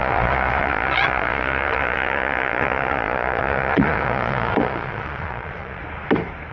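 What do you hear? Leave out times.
Axe chopping into a log.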